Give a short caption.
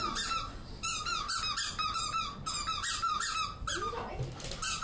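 Squeaky dog toy squeaking over and over as an English bulldog puppy chews it, in quick runs of short squeaks broken by brief pauses.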